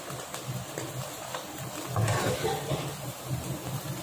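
Hot oil sizzling steadily in a kadai after frying paneer, with light clicks of a perforated steel skimmer against the pan as the pieces are lifted out. A louder stir and clatter about two seconds in.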